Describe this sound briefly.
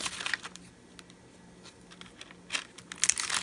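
Plastic wrapper and tray of a cookie pack crinkling as cookies are lifted out and handled, in two spells.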